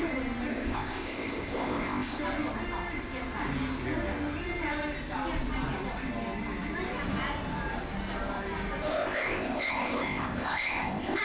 Gongguan, Taipei City - In the Restaurant
In the Restaurant, Sony PCM D50 + Soundman OKM II
Daan District, Taipei City, Taiwan, July 2013